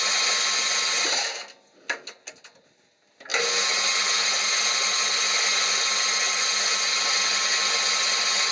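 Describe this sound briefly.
Cyrrtec Profiturn 2865GC metal lathe running with its geared headstock and gearboxes filled with diesel as a flush: a steady machine whine that is switched off and on again several times.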